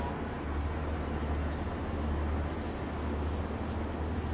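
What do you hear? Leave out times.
Steady low background rumble and hum with an even hiss. No distinct events stand out.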